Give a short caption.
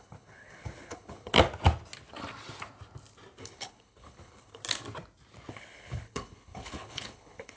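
A cardboard box being opened and a plastic-wrapped stainless steel steamer pot lifted out of it: irregular rustling and crinkling of plastic and cardboard.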